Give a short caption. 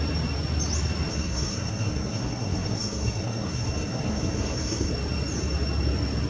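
Steady high-pitched insect drone, one unbroken tone with a lower companion tone, over a low background rumble.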